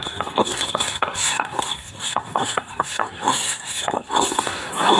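Stone roller of a flat grinding stone (ammi) knocking and crushing whole fennel seeds and black peppercorns, a quick irregular run of sharp stone-on-stone clicks, about four a second. A short scraping rub comes near the end.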